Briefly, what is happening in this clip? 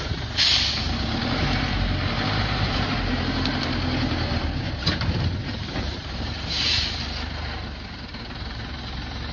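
Large engine running steadily.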